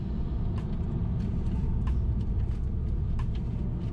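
Steady low rumble of road and engine noise inside a moving car's cabin, with a few light clicks scattered through it.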